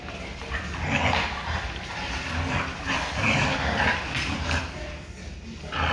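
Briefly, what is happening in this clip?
Two dogs playing tug-of-war over a plush toy, growling in play and scuffling.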